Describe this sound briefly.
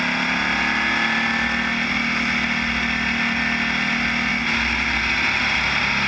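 Air-cooled Volkswagen flat-four engine of a Formula Vee racing car running hard at high revs, heard from the open cockpit.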